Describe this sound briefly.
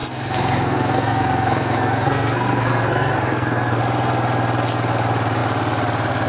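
ATV engine idling steadily close by.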